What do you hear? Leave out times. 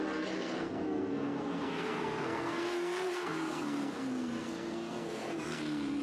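Sportsman stock car engine running hard around the track, its note climbing and falling again and again as the car accelerates and lifts off.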